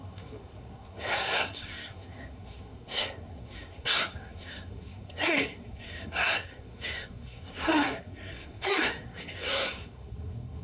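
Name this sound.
breathing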